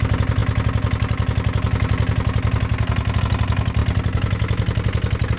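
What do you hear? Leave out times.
Boat engine idling, a steady, rapid, even thudding pulse.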